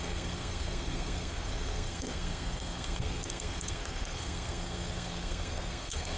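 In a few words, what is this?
wrench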